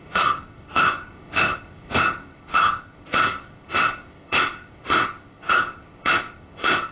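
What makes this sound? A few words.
hammer on anvil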